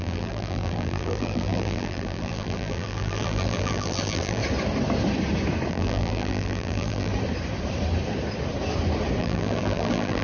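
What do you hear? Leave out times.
Norfolk Southern freight train passing close.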